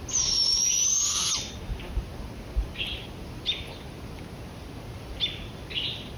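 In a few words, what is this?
owl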